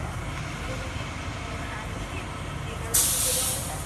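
Inside a Bombardier Innovia APM 100 light-rail car at a platform: a steady low hum of the car's equipment, then a sudden hiss of released air about three seconds in, lasting about a second.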